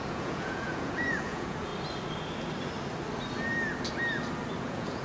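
Kingfisher calling faintly in two pairs of short whistled notes, one pair about a second in and another about three and a half seconds in, over a steady outdoor hiss.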